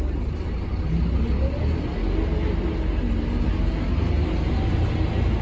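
Scania K230UB bus's rear-mounted Scania DC9 five-cylinder diesel heard from inside the passenger cabin: a heavy low rumble that grows louder and rises in pitch from about a second in as the bus accelerates.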